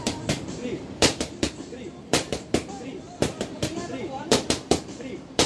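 Boxing gloves smacking focus mitts in fast combinations: sharp slaps in quick runs of about three, a new combination roughly every second.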